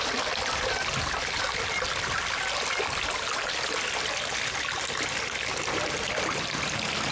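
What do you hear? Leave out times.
Shallow creek water trickling steadily over and between rocks, with many small splashes.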